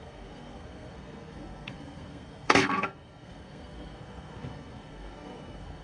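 A short clatter of a small object knocking against a ceramic bathroom sink, about three seconds in, over a steady low background hum.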